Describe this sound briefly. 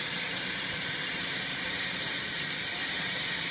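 Plasma cutting torch on a CNC pipe profile cutter firing its arc and cutting through a rotating steel pipe.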